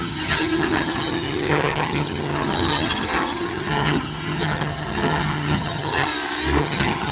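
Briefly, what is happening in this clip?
Electric motor and main rotor of a T-Rex 600E radio-controlled helicopter whining and whirring in flight, the pitch rising and falling continually as it flies aerobatic manoeuvres.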